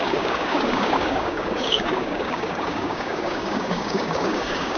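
Fast river current rushing and gurgling steadily around a wading angler.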